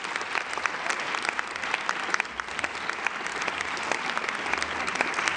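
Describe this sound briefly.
Audience applauding.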